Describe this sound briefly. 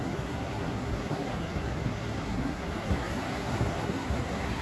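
Ocean surf breaking and washing up the sand in a steady rush.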